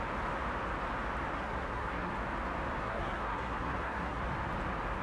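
Steady rumble of a Class 56 diesel locomotive, its Ruston-Paxman V16 engine, running light and drawing closer from a distance.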